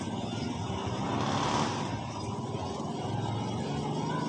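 Road traffic noise, swelling as a vehicle passes about two seconds in.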